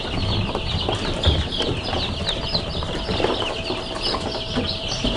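A brood of week-old chicks peeping continuously: many high, short, falling chirps overlapping. Scattered faint clicks and rustles of the chicks being tipped out of a carton onto wood-shaving litter.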